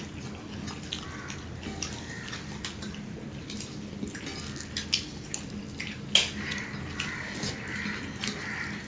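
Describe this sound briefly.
Wet eating sounds: fingers mixing rice and curry on plates and mouths chewing, many small irregular smacks and clicks over a steady low hum.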